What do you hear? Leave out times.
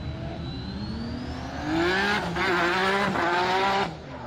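BMW E36 drift car's engine revving hard, its pitch swinging up and down again and again as the throttle is worked through the slides, with tyre squeal.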